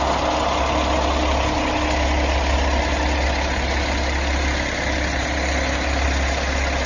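KiHa 40-series diesel railcar's engine idling with a steady low rumble.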